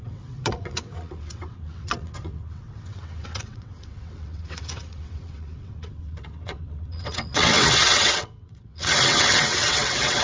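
Cordless power tool on a long socket extension running in two bursts, a short one about seven and a half seconds in and then a longer one of about three seconds, spinning a nut off the front steering knuckle. Before it come faint clicks of hand tools on metal.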